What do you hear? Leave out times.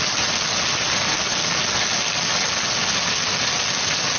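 Heavy downpour: a steady, dense hiss of rain falling on grass, soil and trees.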